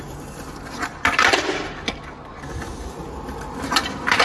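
Skateboard wheels rolling over concrete paving slabs, with sharp wooden clacks of the tail popping and the board landing: a cluster a little over a second in and another near the end as the skater pops a trick.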